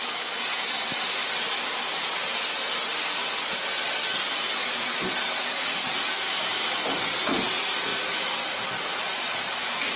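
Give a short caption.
Dyson cordless handheld vacuum with a crevice nozzle running steadily, sucking dust off the slats of a louvred door.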